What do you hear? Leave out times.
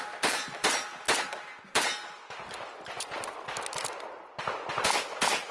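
Pistol shots fired in rapid strings, the strings broken by short gaps, typical of a practical-shooting stage shot against the clock.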